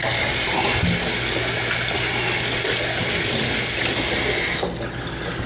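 Kitchen faucet running into the sink as hands are rinsed under the stream. The water comes on at the start and is shut off about five seconds in.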